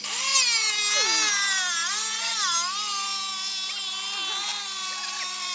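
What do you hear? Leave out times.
Handheld electric marble cutter with a diamond blade cutting a black granite slab.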